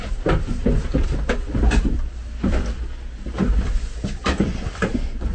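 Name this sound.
knocks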